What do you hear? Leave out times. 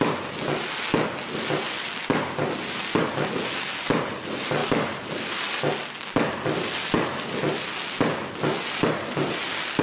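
Gemstone Fireworks 'Obsessed' 225-shot compound firework cake firing.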